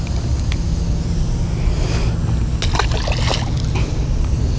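Wind rumbling on the microphone. A short burst of splashing and ticks about three seconds in comes as a small largemouth bass is dropped back into the water.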